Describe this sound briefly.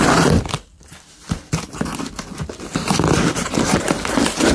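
Packing tape being picked at and torn off a cardboard shipping box, with scraping and crinkling as the flaps are worked open.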